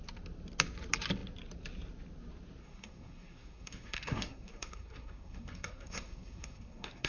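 Key being pushed into and turned in a metal door-knob lock, with the key ring jangling and the latch clicking, then the door opening: a run of sharp clicks and rattles, strongest about half a second in and again near the middle, over a steady low hum.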